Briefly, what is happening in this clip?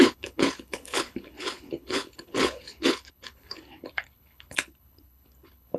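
A person chewing a crunchy cookie with the mouth closed.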